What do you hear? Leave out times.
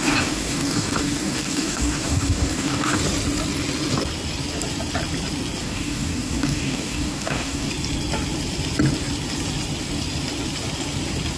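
Meat and mushrooms sizzling on a tabletop electric grill plate, a steady hiss of frying.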